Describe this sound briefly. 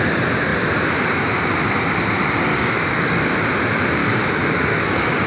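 Steady rushing of a large waterfall, an even hiss-like roar of falling water that holds constant throughout.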